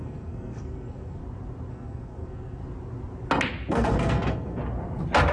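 Pool shot: the cue tip clicks against the cue ball about three and a half seconds in, the cue ball clacks into the object ball a moment later, and near the end a heavier thud comes as the object ball drops into a pocket.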